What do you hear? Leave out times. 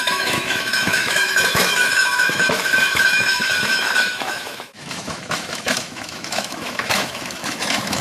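Downhill mountain bikes passing over a rocky dirt trail, rattling and clattering with repeated sharp knocks.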